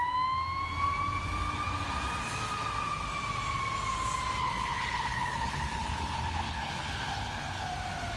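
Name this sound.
fire truck siren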